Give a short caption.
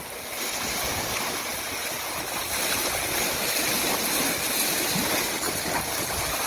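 Small sea waves washing and lapping among shoreline rocks, rising and falling in slow surges.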